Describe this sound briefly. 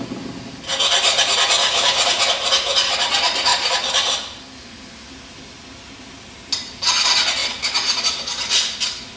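A hammer tapping neoprene bushes into the tubes of steel clutch and brake pedals and their mounting bracket, in runs of quick light taps.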